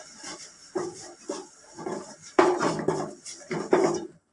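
Wooden spatula scraping and stirring around a nonstick kadai with a little water in it, in repeated strokes about two a second, then cutting off suddenly near the end.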